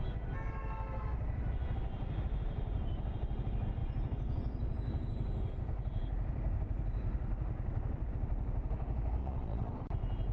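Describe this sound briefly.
Wind rush and road noise of a motorcycle ride, picked up by a microphone on the rider's helmet.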